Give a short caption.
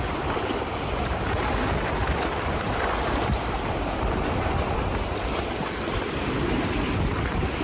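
Choppy lagoon water lapping and splashing steadily against a wooden pier, with wind gusting on the microphone.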